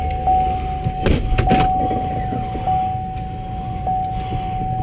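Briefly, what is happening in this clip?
Pickup truck being started: a steady warning chime comes on.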